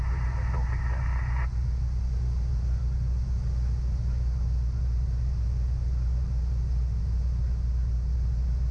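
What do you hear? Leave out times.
Steady drone of a Piper Warrior II's four-cylinder Lycoming engine and propeller, heard from inside the cabin in flight.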